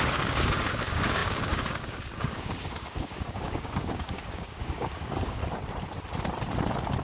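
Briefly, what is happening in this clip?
Cyclone-driven surf churning and breaking against a rock seawall, with strong wind buffeting the microphone.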